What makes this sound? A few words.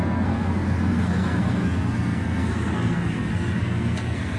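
vehicle engine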